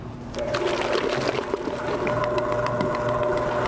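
Commercial stand mixer running with a steady whine after a sharp click at the start; the motor comes up about half a second in. Its wire whip is beating chocolate cream in a steel bowl.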